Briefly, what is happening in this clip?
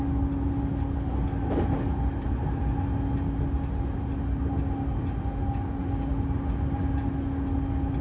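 Faulty ceiling air-conditioning unit of an E233-3000-series commuter car (MoHa E232-3011) giving a steady droning hum with a higher whine over it, against the low rumble of the running train.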